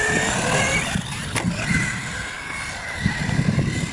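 Small radio-controlled UTV running over loose gravel: a thin motor whine that slowly rises in pitch over the crunch of its tyres, with a sharp click about one and a half seconds in.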